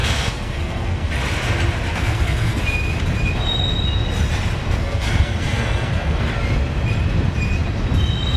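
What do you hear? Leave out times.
Covered hopper cars of a long freight train rolling past: a steady low rumble of steel wheels on rail, with short high-pitched wheel squeals coming and going throughout.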